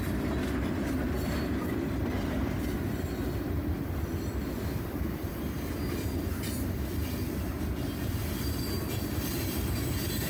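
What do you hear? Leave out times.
Pan Am Railways freight train's cars rolling past on the rails: a steady rumble of steel wheels on track.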